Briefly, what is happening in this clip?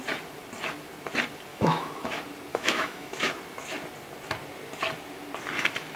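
Spatula stirring dry flour and cocoa mix in a stainless steel bowl.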